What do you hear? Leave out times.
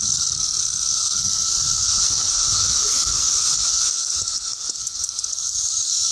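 Dense chorus of male 17-year periodical cicadas (Brood X) singing.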